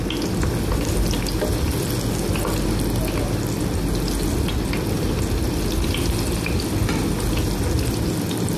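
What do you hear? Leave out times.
Marinated, gram-flour-coated fish pieces sizzling steadily in oil heated to medium-high, with scattered sharp pops and crackles.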